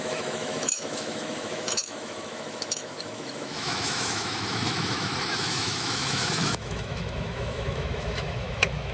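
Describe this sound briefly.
A run of short work-site sounds from a stone crusher repair: sharp metallic clinks and knocks.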